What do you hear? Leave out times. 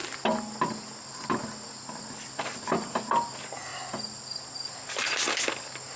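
Scattered clicks and knocks as a car wheel is worked onto its hub studs by hand and lug nuts are handled on gravel.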